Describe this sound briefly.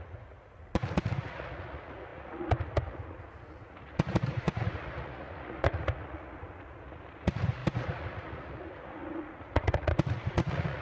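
Aerial firework shells bursting one after another.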